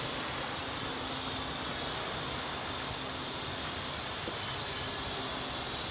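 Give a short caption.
Parrot AR.Drone 2.0 quadcopter's four electric rotors running in flight: a steady whine whose pitch wavers up and down as the drone is steered.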